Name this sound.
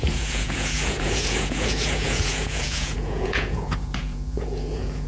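whiteboard eraser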